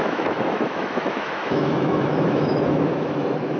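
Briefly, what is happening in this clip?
Manhattan street traffic heard from the top deck of a moving tour bus.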